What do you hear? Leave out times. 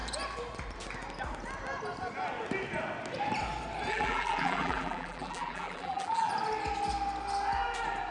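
Basketball game play on a hardwood gym court: the ball bouncing off the floor repeatedly, mixed with the indistinct voices of players and spectators calling out.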